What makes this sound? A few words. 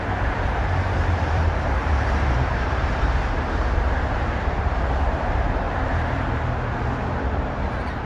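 traffic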